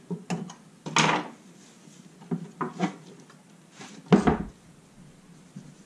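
Objects being handled on a wooden workbench: a series of short knocks, clicks and rustling scrapes as things are picked up and set down, the loudest a little past three and a half seconds in.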